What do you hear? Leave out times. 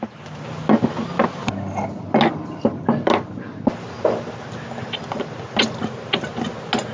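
Metal hand tools and parts handled during motorcycle restoration work: irregular clinks, taps and knocks.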